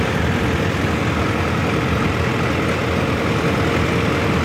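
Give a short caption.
Mahindra Arjun 605 DI tractor's turbocharged diesel engine running steadily as the tractor drives along a road, heard from the driver's seat.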